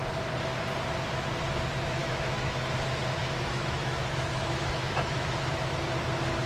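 Diesel locomotive engines of an approaching Norfolk Southern freight train, a steady low drone with a hum over a haze of noise.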